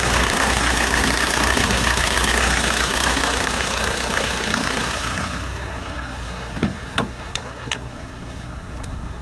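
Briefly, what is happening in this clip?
Common-rail diesel engine idling steadily, heard close up in the engine bay.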